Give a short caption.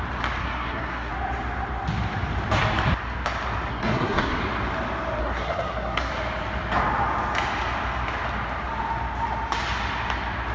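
Ice hockey practice on an indoor rink: skate blades scraping the ice and the sharp clacks of sticks, pucks and the goalie's pads, a dozen or so knocks scattered over a steady low hum.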